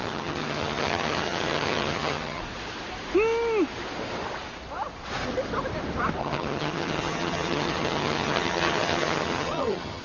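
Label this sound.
ocean surf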